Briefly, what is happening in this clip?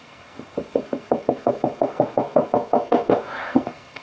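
A long breathy exhale.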